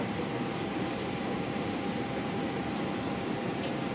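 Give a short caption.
Steady rushing air and fan noise inside an Airbus A320 cockpit during engine start.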